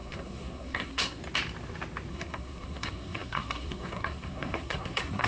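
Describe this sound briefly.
Plastic Lego bricks clicking and clattering as they are handled, pulled apart and pressed together: faint, irregular clicks.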